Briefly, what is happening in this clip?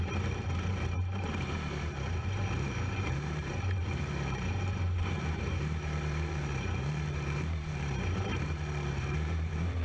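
Racing quad's engine running hard off-road, its revs rising and falling with the throttle.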